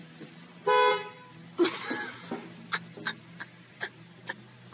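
A car horn gives one short blast about half a second in, over a low steady hum. A second later comes a sudden loud burst of noise, then a few faint, irregular taps.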